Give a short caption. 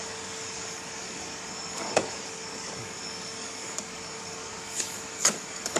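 Steady hum of idling machinery with one constant tone, broken by a few sharp clicks and taps.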